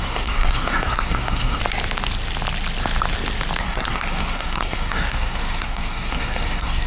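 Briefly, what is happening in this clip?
Steady rain falling, with many scattered, irregular sharp ticks of drops striking close to the microphone.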